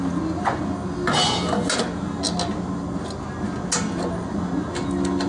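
Light metallic clicks and scrapes as a sheet-metal interconnector tube is worked into the port between two combustion cans of an Orenda 14 turbojet, the sharpest click about four seconds in, over a steady low hum.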